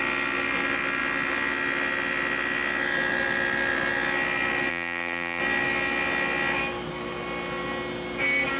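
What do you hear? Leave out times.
CNC router spindle running steadily with a whine as a long 1/4-inch roughing endmill cuts a slot through hard Honduran rosewood, 0.17 inch deep at 48 inches per minute.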